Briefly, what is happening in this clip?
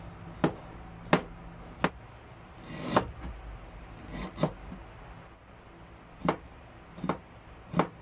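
A kitchen knife chopping ginger on a plastic cutting board.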